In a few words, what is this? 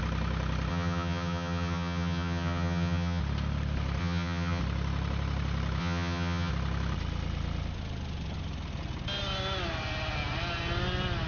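tractor engine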